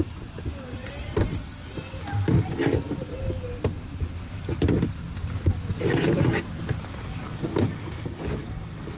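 Pliers clicking and scraping against the metal and plastic fittings of a car's fuel pump access cover as they are gripped and worked. There are about eight irregular sharp clicks and knocks; the loudest comes near the end.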